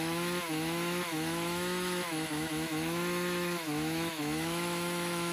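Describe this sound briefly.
Ryobi 35cc two-stroke chainsaw with a sound-damping muffler, running after a test start.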